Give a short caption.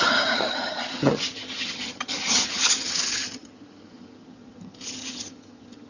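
Top dressing being handled and added to a freshly repotted houseplant: irregular bursts of rustling and small hard clattering, with scattered clicks in between.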